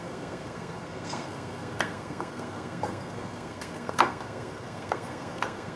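Light plastic taps and clicks from a baby's hand knocking the toy on a plastic activity-seat tray, about six scattered over several seconds, the loudest a little past three and a half seconds in.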